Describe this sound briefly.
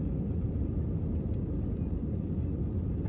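Airbus A320 cabin noise heard from a seat over the wing during the takeoff run, liftoff and initial climb: the twin jet engines running at high power under a steady, loud, low rush of air.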